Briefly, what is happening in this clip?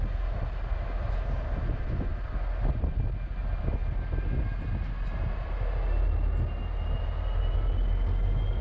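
Class 69 diesel locomotive 69002, with its EMD 12-710 V12 two-stroke engine, slowly hauling a long train of yellow engineering flat wagons: a steady, loud low engine rumble over the continuous rolling of wagon wheels on the rails. High whining tones slide slowly up in pitch through the passing.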